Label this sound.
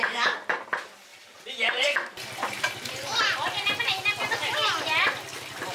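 knife chopping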